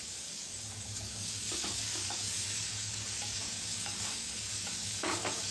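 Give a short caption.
Chopped onions sizzling in hot oil and butter in a nonstick frying pan as they go in and are stirred with a wooden spatula. A few light knocks of the spatula on the pan.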